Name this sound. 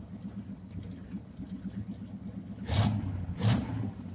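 pressure washer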